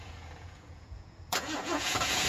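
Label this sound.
car engine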